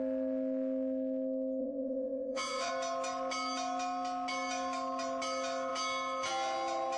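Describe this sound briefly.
Orthodox church bells rung by hand from ropes. A single deep bell rings first.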